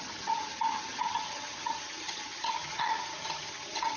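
Frying in a black iron wok as curd is poured over fried green chillies. About eight sharp, ringing clinks sound against the pan, the loudest about three seconds in.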